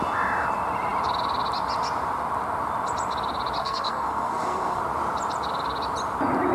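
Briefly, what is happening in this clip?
A tit singing.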